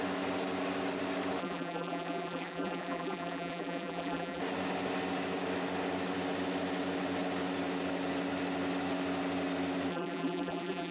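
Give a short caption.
Cabin drone of a DHC-6 Twin Otter's twin PT6A turboprop engines and propellers in flight, heard from the cockpit: a steady loud hum with a high turbine whine.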